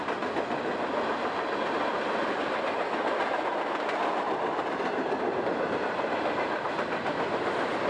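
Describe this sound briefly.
Freight cars of a mixed freight train (tank cars, gondolas and boxcars) rolling past, a steady loud rumble and clatter of steel wheels on the rails.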